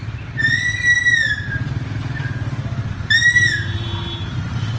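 Field Marshal 8 HP single-cylinder diesel engine running steadily, driving a water pump by a flat belt. Two loud high whistles sound over it, the first about half a second in and lasting about a second, the second shorter, past the three-second mark.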